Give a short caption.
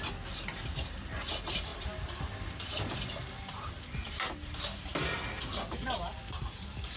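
Dosa sizzling on a hot flat griddle (tawa), a steady hiss broken by frequent sharp clicks and scrapes of a metal spatula on the plate as the dosa is worked and rolled.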